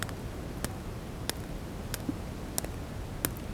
Soundscapes > Nature
Quiet afternoon atmospheric recording with water dripping in close proximity, after a rainstorm in the Cycladic island of Tinos, Greece. This audio was recorded outside the monastery of Katapoliani in the Isternia/Pirgos area in November 2025.